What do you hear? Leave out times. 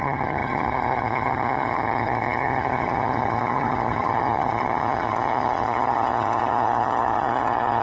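Simulated V8 truck engine sound from the sound module of a 1:12 RC ZIL-131, running steadily while the model drives.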